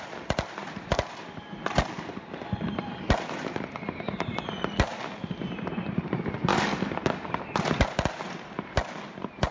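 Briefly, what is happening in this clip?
Fireworks going off without pause: many sharp bangs from bursting rockets and aerial shells over a continuous crackle.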